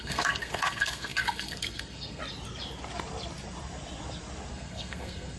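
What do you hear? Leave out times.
Hands swishing tomatoes and green onions in a stainless steel bowl of water to wash them.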